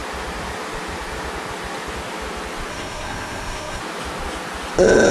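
Steady background hiss with no distinct events in it.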